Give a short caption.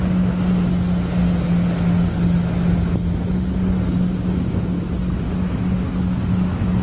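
Jet ski engine running at a constant speed, a steady hum that never changes pitch, under a continuous rush of wind and water noise while under way.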